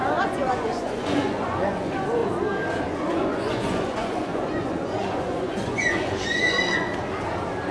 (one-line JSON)
{"title": "National amusement park, Ulaanbaatar, Mongolei - food court 2", "date": "2013-06-01 15:30:00", "description": "another recording some seconds later", "latitude": "47.91", "longitude": "106.92", "altitude": "1292", "timezone": "Asia/Ulaanbaatar"}